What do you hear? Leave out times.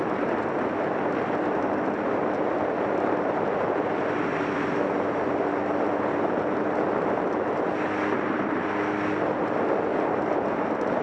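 Motorcycle riding at steady speed on a paved road: a loud, even rush of wind and road noise, with the engine's hum underneath drifting slowly in pitch.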